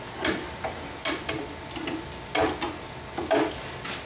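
Wooden handscrew clamps being handled and set on a glued-up blank: a run of about eight irregular, sharp wooden knocks and clicks, the loudest about three and a half seconds in.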